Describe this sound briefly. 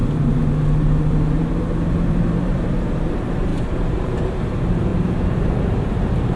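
Cabin sound of a 2023 Chevrolet Silverado ZR2 Bison driving on a country road: the 6.2-litre V8's low drone under steady tyre and road noise. The engine note shifts in pitch a few times as the truck slows and picks up speed.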